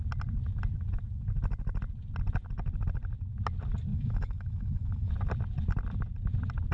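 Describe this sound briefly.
Vehicle driving slowly over a rough dirt road, heard from inside the cabin.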